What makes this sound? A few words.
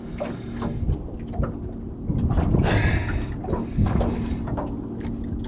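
water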